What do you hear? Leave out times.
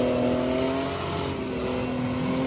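A Jeep Cherokee XJ's engine is revved hard and held at high revs under load as the lifted Jeep climbs a rock ledge.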